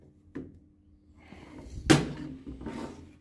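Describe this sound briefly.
Handling noises of hard parts on a workbench: a sharp click.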